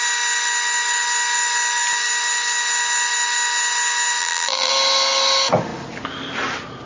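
Wood lathe spinning a cast-resin pen blank at low polishing speed, about 1250 RPM, while polishing paper is held against it: a steady high whine that steps up in pitch about four seconds in and cuts off abruptly about a second later. After that comes a quieter hum of the lathe with a cloth rubbing the blank.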